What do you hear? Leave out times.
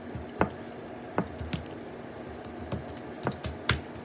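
Bare hands patting and pressing raw ground turkey meatloaf mixture into a loaf: quick, irregular soft slaps and pats.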